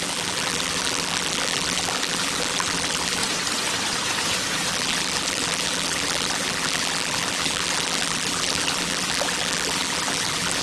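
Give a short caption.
Mountain stream's waterfall pouring over rock: a steady, even rush of falling water.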